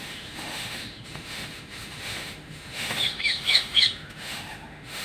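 Broom sweeping dry fallen leaves over bare earth, repeated swishing strokes about two a second. A bird chirps a quick run of notes about two and a half to three and a half seconds in, louder than the sweeping.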